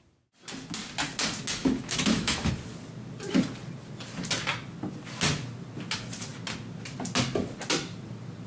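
Two Great Danes playing on a hardwood floor: irregular thumps, knocks and clicking claws as they move and shuffle around each other, starting about half a second in.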